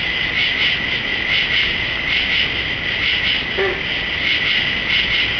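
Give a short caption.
Night chorus of crickets and other insects.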